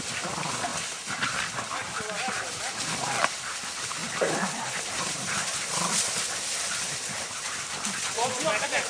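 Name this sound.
dog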